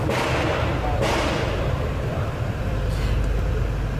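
Two brief brushing rustles from the microphone's foam cover being handled against the dashboard. They are followed by the steady low hum of a VW Golf's Climatronic climate-control unit running. There is no knocking: its hot/cold air flap mechanism has been cleaned and regreased, and the old hardened grease had made it rattle.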